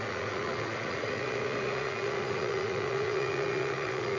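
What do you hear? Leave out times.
Commercial upright vacuum cleaner running steadily as it is pushed over carpet.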